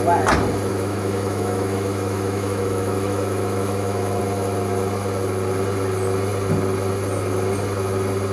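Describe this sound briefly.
Servis Quartz Plus washing machine running its distribute stage after draining the main wash, the drum turning with a steady hum.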